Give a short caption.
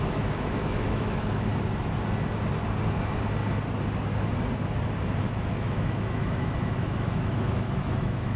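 New Holland CX840 combine harvester threshing, its engine and threshing machinery running with a steady, dense low hum.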